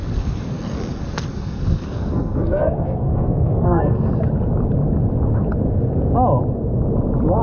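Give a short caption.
Strong wind buffeting the microphone in a steady low rumble on a rocky seashore.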